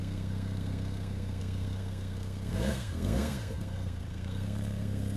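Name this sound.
motorcycle engine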